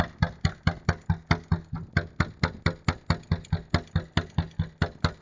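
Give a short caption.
Lidan two-stroke hot bulb crude-oil engine running in a boat, firing in a steady, even beat.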